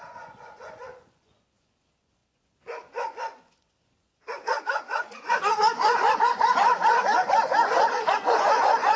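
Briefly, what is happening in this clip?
Romanian Bucovina shepherd dogs barking.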